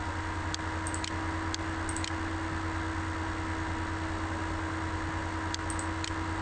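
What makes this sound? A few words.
computer mouse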